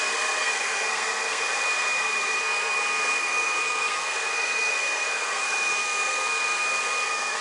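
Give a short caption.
Cecotec Conga Rockstar cordless stick vacuum's motor switched up to turbo mode.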